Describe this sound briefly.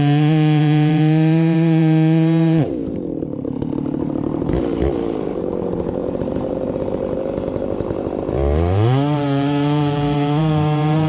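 Muffler-modded Stihl MS390 chainsaw bucking oak logs: it screams at full throttle.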